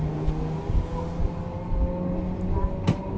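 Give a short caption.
Toyohashi Railway 3200-series tram heard from on board: a whine rising in pitch as it picks up speed.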